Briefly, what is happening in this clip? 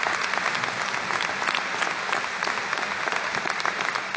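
Large audience applauding.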